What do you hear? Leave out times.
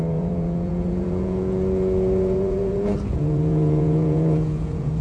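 Honda Civic Si's 1.5-litre turbo four-cylinder, breathing through a PRL downpipe and front pipe and a MAP Performance race catback exhaust, pulling through a gear with a slowly rising note.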